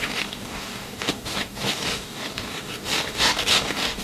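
Scrub brush scrubbing the wet, fleece-like inside of a microfiber sofa cushion cover, working cleaning spray into the fabric. Short scratchy strokes, about three or four a second.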